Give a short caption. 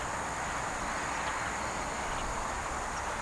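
Insects trilling in a steady, unbroken high-pitched tone over a constant background hiss.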